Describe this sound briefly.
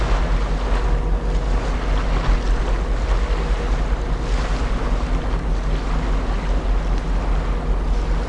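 Steady low hum of the cruise ship MSC Poesia coming in slowly, with faint held tones from its machinery.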